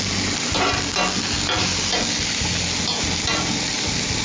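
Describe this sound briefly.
Shell-on shrimp and scampi sizzling steadily on a hot gas grill, with scattered sharp clicks of metal tongs as they are turned.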